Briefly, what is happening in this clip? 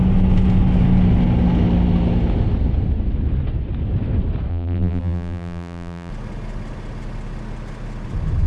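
Vehicles driving on gravel and dirt desert roads, a steady low rumble of engine and tyres.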